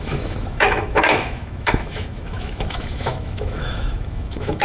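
A few sharp metallic clicks from a click-type torque wrench tightening an oil drain plug, the last one near the end as the wrench breaks over at its set 44 ft-lb.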